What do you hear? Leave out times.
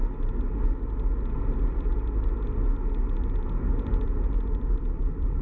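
Steady low rumble of wind buffeting and road noise picked up by a camera on a moving bicycle.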